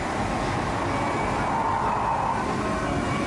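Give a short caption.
Cabin noise of an E7 series Shinkansen train running: a steady rumble of wheels on rail and rushing air.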